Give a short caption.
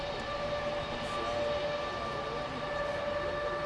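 Lockheed C-5 Galaxy's four turbofan engines running at low power on the ground: a steady, high whine in several pitches over a low rumble.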